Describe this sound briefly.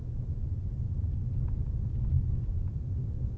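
A car driving along.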